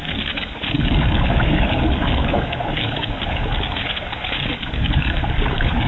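Underwater noise picked up by a diving camera: a low rumble with scattered crackles and clicks, swelling louder about a second in and again near the end.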